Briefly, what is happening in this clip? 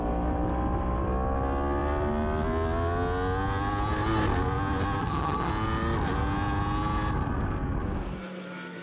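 Yamaha R1 inline-four race engine at full throttle, heard from on board: its note climbs through the gears, dropping briefly at each upshift.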